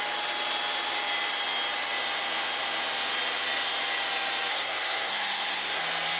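Festool plunge track saw running steadily as it is pushed along its guide rail, cutting lengthwise through a pine board.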